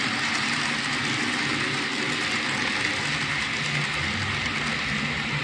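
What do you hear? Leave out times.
Model freight train's container wagons rolling over the track: a steady, even rattling hiss of small wheels on rails, with a faint low hum underneath.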